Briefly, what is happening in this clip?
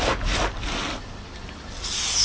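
Car tyre rolling onto a whole pumpkin and crushing it, over the low rumble of the car's engine.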